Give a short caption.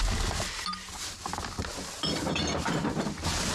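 Plastic rubbish bag crinkling and rustling as gloved hands dig through it, with light clinks of containers knocking together inside.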